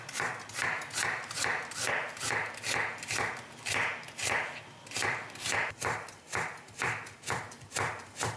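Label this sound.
knife chopping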